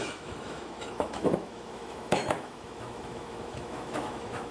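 Scattered sharp clinks and scrapes of a metal spoon against a frying pan, then a glass jar being picked up and its lid handled near the end.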